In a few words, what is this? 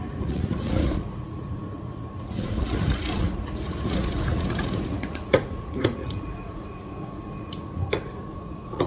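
sewing machine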